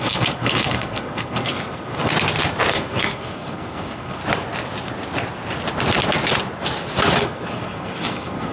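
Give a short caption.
Paper packaging rustling and crinkling as it is unwrapped and unfolded by hand, in short irregular spells of crackles with quieter gaps between.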